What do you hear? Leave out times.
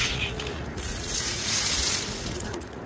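Powdered rock phosphate fertilizer being shaken out and sprinkled around the base of a shrub.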